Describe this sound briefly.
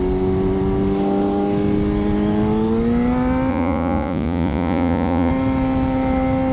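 Sportbike engine on a ride.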